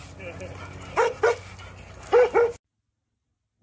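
A dog barking: short sharp barks in two pairs over a steady low hum, then the sound cuts off suddenly about three-quarters of the way through.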